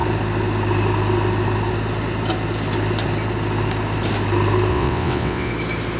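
Diesel engines of a Powertrac 439 Plus tractor and a JCB 3DX backhoe loader running steadily at idle. A few faint ticks sound in the middle as the backhoe bucket tips soil into the tractor's trailer.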